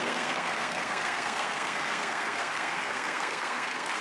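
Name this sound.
audience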